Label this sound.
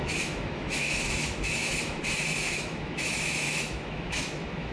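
spray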